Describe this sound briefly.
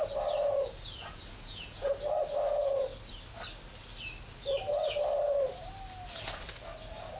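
Spotted doves cooing.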